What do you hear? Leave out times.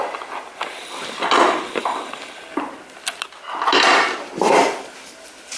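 Metal clanks and knocks as a black 3D-printed plastic part is clamped in a small steel drill-press vise.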